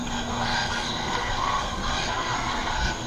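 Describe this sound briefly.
A huge roosting flock of common cranes calling all at once: a dense, continuous chorus of overlapping trumpeting calls.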